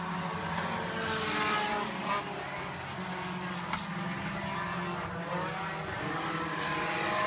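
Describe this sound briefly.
Several Thunderstock stock car engines racing around a dirt oval, their pitch rising and falling again and again as the cars throttle on down the straights and lift into the turns.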